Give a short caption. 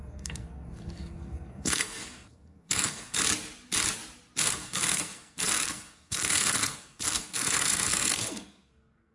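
Hand-tool work on the rusty engine of a 1970 Honda PAL moped: scattered metal clicks and knocks.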